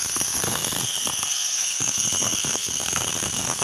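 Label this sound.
angle grinder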